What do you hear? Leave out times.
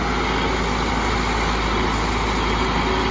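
Sonalika tractor's diesel engine running steadily, driving a tractor-mounted forage harvester for cutting green maize, with a few brief swells in loudness.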